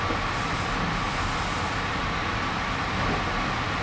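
Steady background noise: an even hiss over a low rumble, with a faint high steady hum.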